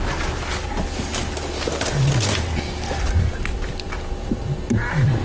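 Rustling and irregular cracks of someone moving on foot through dry leafy forest undergrowth, with a louder snap about two-thirds of the way in and another near the end.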